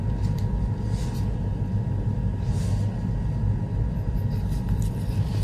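Steady low room rumble with a few faint, soft rustles and clicks, from a pug nosing at a paper index card on a duvet.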